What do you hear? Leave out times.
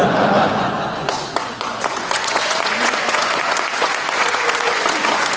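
An audience reacting with a wash of crowd voices.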